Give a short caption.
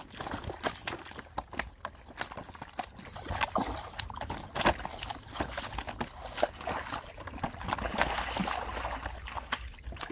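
Wading and splashing in shallow muddy water as fish are grabbed by hand: irregular sloshes, trickles and splashes.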